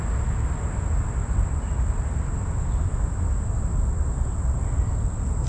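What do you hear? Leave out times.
Steady high-pitched chorus of insects, likely crickets, droning without a break.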